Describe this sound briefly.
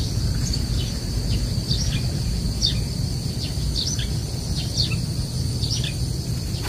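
Outdoor ambience: a steady high insect drone.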